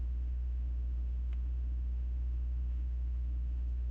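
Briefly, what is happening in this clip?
A steady low electrical hum in the recording, unchanging throughout, with a few faint clicks.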